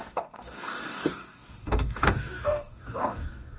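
Several short sharp clicks and knocks with some rustling as the condensate pump's vinyl drain tubing is handled and worked with a hand tool, over a low steady hum.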